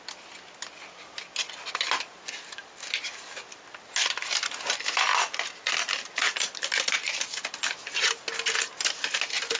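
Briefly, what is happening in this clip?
Clicks, clatters and scrapes of a laptop's slim optical drive being taken apart by hand: the thin sheet-metal casing and plastic parts are handled and pried, with a screwdriver working against metal.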